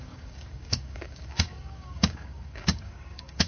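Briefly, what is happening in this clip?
A blade chopping a piece of wood into kindling.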